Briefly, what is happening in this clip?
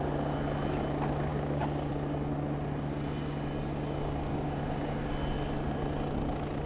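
Light single-engine high-wing propeller plane flying low, its piston engine and propeller droning steadily.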